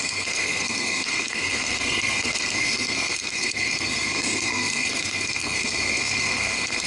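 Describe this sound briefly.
Wood campfire crackling, with a dense run of small sharp pops and snaps over the steady rush of the flames.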